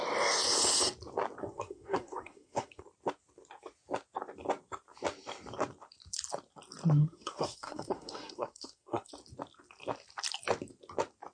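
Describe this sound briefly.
Close-miked chewing of a mouthful of mushroom rice bowl: a dense run of short wet clicking and crunching mouth sounds.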